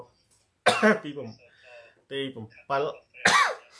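A man coughs and clears his throat between short stretches of speech. There are two sharp bursts, the loudest about a second in and another near the end.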